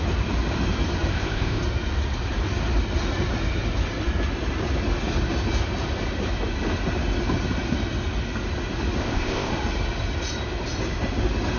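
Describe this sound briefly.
Freight train cars rolling steadily past on the rails, a continuous heavy rumble of wheels on track.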